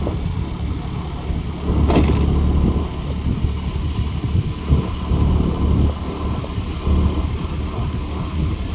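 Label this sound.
motorcycle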